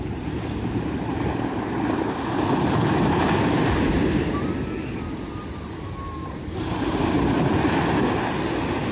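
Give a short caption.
Small waves breaking on a sandy beach and washing up the shore.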